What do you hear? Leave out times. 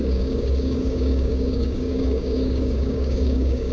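Loud, steady rumble of wind and road noise from riding a bike along a paved road.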